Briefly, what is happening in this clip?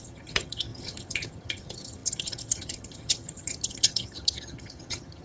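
Tabby cat chewing and gnawing on a raw goose neck close to the microphone.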